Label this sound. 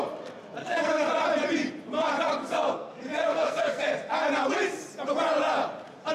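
group chant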